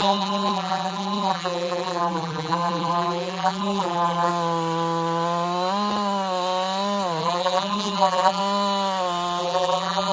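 Ported Husqvarna 592 XP two-stroke chainsaw with a 36-inch bar and full-comp chisel chain, running flat out while cutting through a large log. Its engine pitch dips and recovers a few times as the chain loads up in the wood.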